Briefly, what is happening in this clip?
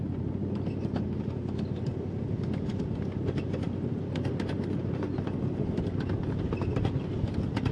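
Ride-on miniature railway train rolling along the track: a steady rumble with many small clicks from the wheels on the rails.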